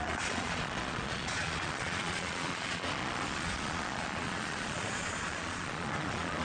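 Ice hockey play in a rink: a steady hiss of skates scraping the ice, broken by a few sharp clacks of sticks and puck in the first three seconds and another sharp knock at the very end.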